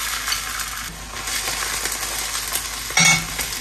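Beaten egg sizzling in a hot cast iron skillet, with a short metallic clank of a slotted metal spatula against the pan about three seconds in.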